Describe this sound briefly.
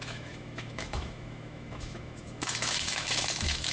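Wrapper of a 2019-20 Status basketball hobby card pack crinkling as it is torn open by hand. A few light clicks come first.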